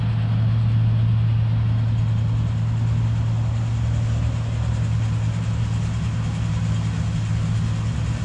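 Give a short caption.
1955 Ferguson TO35 tractor's engine running steadily with a low hum, working a front-mounted snowblower auger through wet snow.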